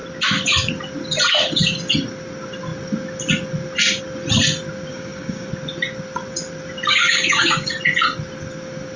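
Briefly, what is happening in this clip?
Broth boiling hard in a wide wok, a steady bubbling and gurgling broken by scattered sharp pops and crackles, with a faint steady hum underneath.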